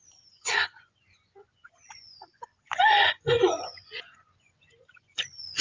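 Scattered short sounds: brief splashy rustles as rice seedlings are pulled from the flooded paddy mud, about half a second in and again near the end, with the loudest burst a little past the middle. Several thin, falling bird chirps recur through it.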